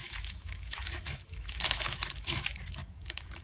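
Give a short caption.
Green slime being poked and squeezed by hand, crackling and popping irregularly.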